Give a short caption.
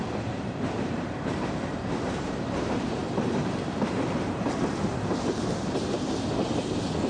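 CSX coal hopper cars rolling past on steel rails: a steady rumble of wheels on track with rapid clicking as the wheels cross rail joints.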